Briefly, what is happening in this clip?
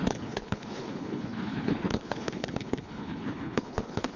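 Vivid Pyrotechnics 'Face Off Round-2' 54-shot 30 mm firework cake firing its shots one after another.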